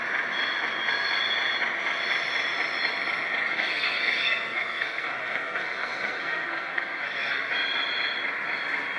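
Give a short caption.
HO-scale model train running across a trestle: a steady rolling hiss from the wheels and drive, with high-pitched squeals that come and go.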